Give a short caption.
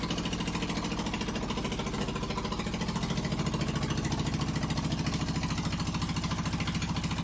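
John Deere riding mower's twin-cylinder OHV engine idling with no muffler on, a loud open-exhaust sound.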